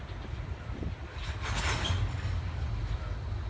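Intermodal freight train's cars rolling past on the rails with a steady low rumble. A louder hissing surge comes about one and a half seconds in.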